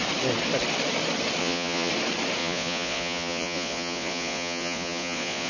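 Steady rushing of water gushing from a solar-powered pump's outlet pipe into a concrete tank.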